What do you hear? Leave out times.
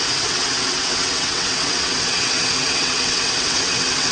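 Quadcopter's four brushless motors spinning their propellers at about half throttle during ESC calibration.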